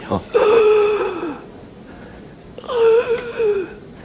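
A person's voice making two long, wavering moaning breaths, each about a second long and sliding down in pitch at the end, imitating the laboured breathing of a gravely ill man.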